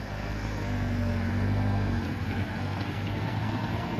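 Cars driving past on the road: engine hum and tyre noise build over the first second, hold steady for a while, then ease off a little.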